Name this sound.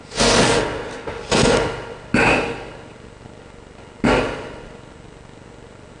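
handling noise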